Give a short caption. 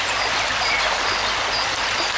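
Fast-flowing river water rushing steadily.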